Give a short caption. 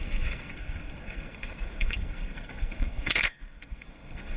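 Diamondback Recoil 29er mountain bike riding over a rocky dirt trail: tyres crunching and the bike rattling, with wind rumble on the helmet camera's microphone.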